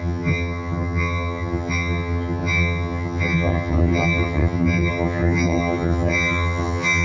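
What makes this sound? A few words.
train bell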